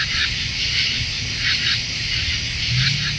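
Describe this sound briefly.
A steady chorus of night insects, a dense high chirring made of many rapid short pulses, over a low steady hum.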